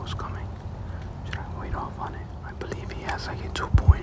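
A man whispering quietly, with scattered soft clicks and a sharp low thump at the very end.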